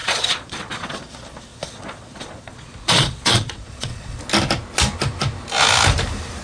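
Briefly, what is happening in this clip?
Typewriter typing: a few slow, separate keystrokes.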